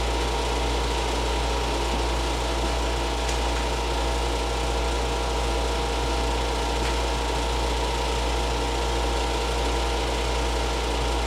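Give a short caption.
Window air conditioner running with a steady hum, and a few faint clicks over it.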